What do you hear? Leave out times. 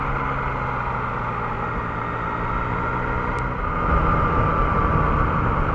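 Yamaha XSR 900's three-cylinder engine running steadily under way, with wind and road noise.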